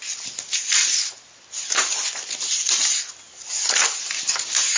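Loose sheets of paper rustling as they are picked up and turned over by hand, in short rustles about once a second, with a sharp paper snap about a second in.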